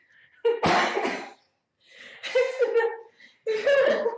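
A person coughing in three bouts, each starting sharply, apparently at the strong perfume on a newly unboxed costume.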